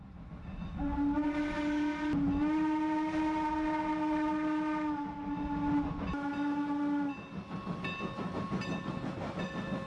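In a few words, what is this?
steam train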